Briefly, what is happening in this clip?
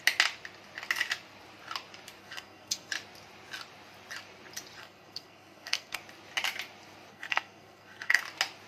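Slate pencil crunched between the teeth close to the microphone.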